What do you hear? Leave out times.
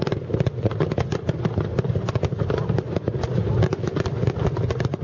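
Fireworks barrage: many aerial shells bursting in quick succession, a dense, unbroken rattle of bangs and crackle over a steady rumble.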